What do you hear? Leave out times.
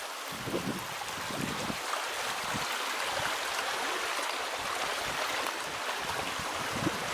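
Small mountain stream babbling over rocks, a steady rushing of water, with a few dull low thumps here and there.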